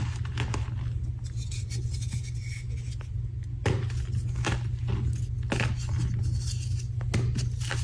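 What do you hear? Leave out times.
Blocks of gym chalk being crushed in bare hands, with sharp cracks and snaps at irregular intervals as pieces break apart.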